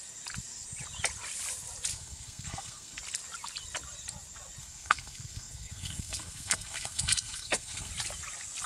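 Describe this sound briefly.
Hands and feet working in wet mud: squelching and sloshing, with scattered irregular clicks and taps, over a steady low rumble.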